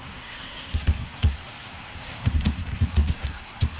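Typing on a computer keyboard: irregular runs of keystroke clicks that begin about a second in and come thicker in the second half.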